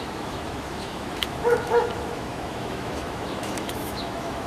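A dog barking twice in quick succession, two short barks about a third of a second apart, roughly two seconds in, over a steady background hum.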